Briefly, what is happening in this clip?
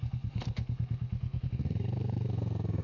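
Kawasaki Z650's parallel-twin engine through an Akrapovic exhaust, idling with a fast even pulse.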